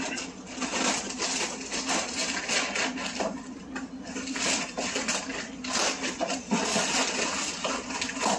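Plastic poly mailer bag being torn open and rustled by hand: irregular crinkling with a few sharper rips.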